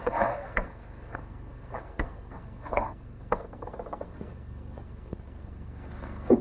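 Footsteps and rustling through brush, with scattered sharp clicks and one louder thump near the end, over a low steady hum.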